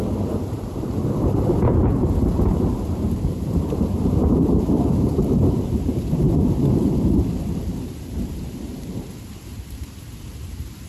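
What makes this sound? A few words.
thunder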